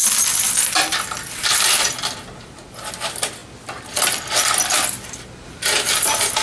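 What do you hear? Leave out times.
Metal coins and sequins on a belly-dance coin scarf jingling and chinking as the scarf is gathered and shifted by hand, in three spells with short lulls between.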